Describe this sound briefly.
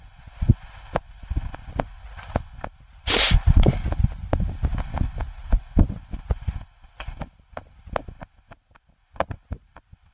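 Scattered faint clicks and low knocks of handling near the microphone.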